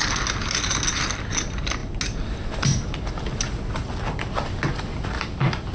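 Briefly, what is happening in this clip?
Clay poker chips clicking and clattering as hands push and gather them on a felt table.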